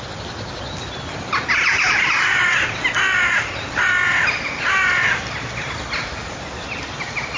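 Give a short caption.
Corvids cawing at dawn over faint birdsong.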